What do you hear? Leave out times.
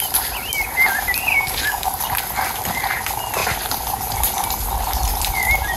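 Songbirds singing in woodland: short, wavering whistled phrases scattered through, over a faint steady background and light scattered ticks and pattering.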